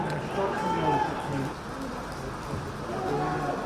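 Voices calling out across a football pitch during play, over a steady background hiss.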